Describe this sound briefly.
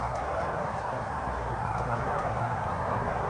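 Steady outdoor riverbank ambience: an even rushing hiss with a low rumble under it, and a few faint, short high chirps scattered through.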